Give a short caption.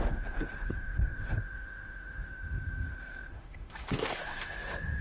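A hooked bass splashing at the surface on its way to a kayak.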